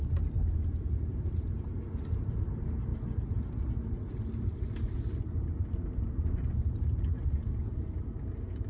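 Steady low rumble of a moving car heard from inside the cabin: road and engine noise while driving downhill.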